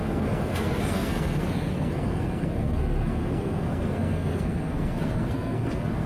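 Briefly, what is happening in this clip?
Volvo 8900 city bus on a B8RLE chassis driving slowly, heard inside the cabin near the front: a steady low engine and road rumble with a faint, steady high whine and a few light rattles.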